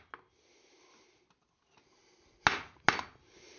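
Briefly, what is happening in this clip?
Hand hammer striking a hot railroad spike on an anvil, drawing out and evening the taper of the hook's spike.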